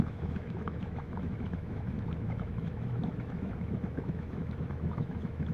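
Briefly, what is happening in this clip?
Steady hiss of water escaping under pressure from a ruptured underground pool return pipe, with a few faint clicks: the sound of a broken pipe under pressure.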